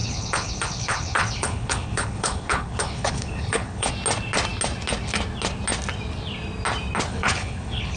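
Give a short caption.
Quartzite hammerstone striking a flint piece in knapping.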